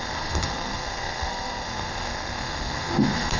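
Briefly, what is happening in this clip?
A few clicks and taps on a laptop's controls over a steady hiss.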